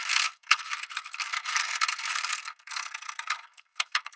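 Steel plate and bracket scraping and rattling against each other as they are worked into place by hand, in a run of short, irregular scrapes with a few brief pauses.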